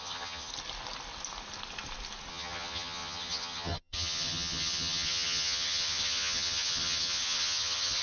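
Coated chicken pieces frying in a wide pan of hot oil: a steady sizzle with crackles. It cuts out briefly about three and a half seconds in, then comes back louder and denser from a pan packed with bubbling chicken.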